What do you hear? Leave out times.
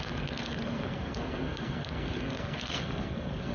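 Shop-floor background: a low murmur of distant voices with scattered sharp clicks and rattles.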